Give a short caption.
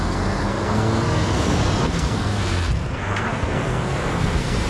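Four-wheel-drive vehicle's engine working, its pitch rising and falling, under a loud, steady rush of noise from wind and tyres.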